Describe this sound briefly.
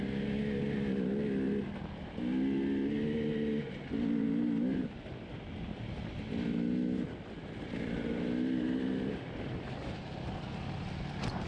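Motorcycle engine being ridden hard, its revs rising and falling again and again with throttle surges and gear changes.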